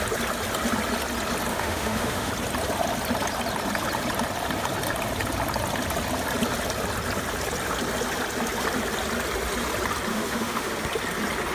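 Small brook flowing and trickling through gaps between shelves of ice, a steady rushing with fine splashy detail.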